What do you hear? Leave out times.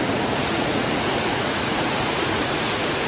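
Small sea waves breaking and washing in over the sand as foam.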